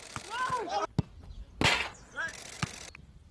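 A football being kicked back and forth over a net: several sharp thumps of foot on ball, the loudest about halfway through, with players' short shouts in between.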